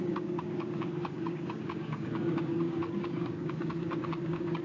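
Horse's hooves clip-clopping in a quick, even rhythm on a paved road as it pulls a two-wheeled cart, over a steady low hum.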